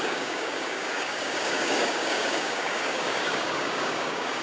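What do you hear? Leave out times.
Ocean surf breaking on a beach.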